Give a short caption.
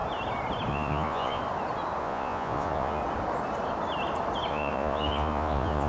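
Many small songbirds chirping in short, overlapping notes over a steady rushing background noise.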